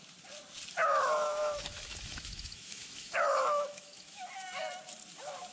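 Rabbit beagles baying: two long bawls that start high and fall, about a second and three and a half seconds in, then a run of shorter, quicker barks. This is the voice of hounds giving tongue on a rabbit's trail.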